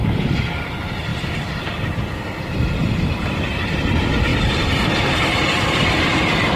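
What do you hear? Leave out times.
An unrebuilt Bulleid Battle of Britain class Pacific steam locomotive working hard as it approaches.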